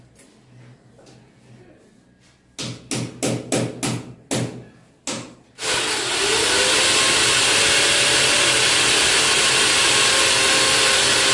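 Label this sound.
electric drill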